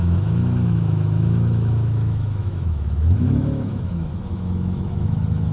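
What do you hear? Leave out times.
Ferrari 456 GT's 5.5-litre 48-valve V12 idling steadily through its exhaust.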